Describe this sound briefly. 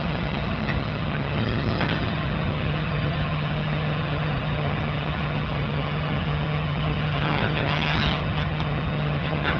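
Komatsu hydraulic excavator's diesel engine running steadily under load as the machine swings and works.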